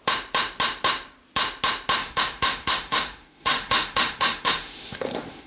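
Small hammer tapping a silver ring on a steel ring mandrel: quick, light, ringing metal-on-metal strikes, about four a second, in three runs with short pauses, then a few fainter taps near the end. These are finishing blows that true up the ring's shape.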